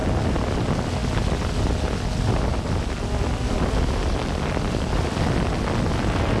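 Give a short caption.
Walkera Tali H500 hexacopter's electric motors and propellers running steadily in flight, heard from its on-board camera, with wind buffeting the microphone.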